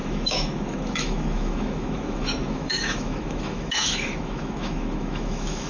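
Metal forks clinking and scraping against ceramic plates and a metal bowl during a meal. A handful of sharp clinks, the loudest about half a second, three and four seconds in.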